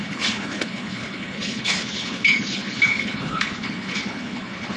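Hand tool being handled against a wooden 2x4 workbench frame: a few light knocks, then two sharp metallic clinks with a short ring about two and three seconds in, over a steady low hum.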